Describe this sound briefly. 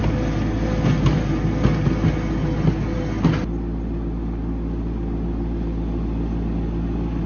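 John Deere 2210 compact tractor's three-cylinder diesel engine running steadily while pushing snow with a front plow, with a few sharp clicks.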